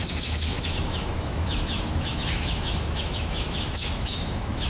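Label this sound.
birdsong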